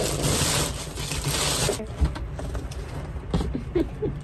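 Packaging rustling and light knocks as boxed plastic parts are handled, with a run of rustling for about two seconds near the start and a few sharp taps after it.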